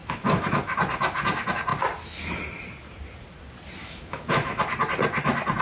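Coin scratching the coating off a scratch-off lottery ticket: two faint runs of quick scraping strokes, about half a second in and again near the end.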